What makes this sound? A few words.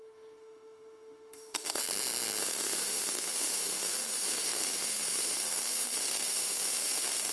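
MIG welder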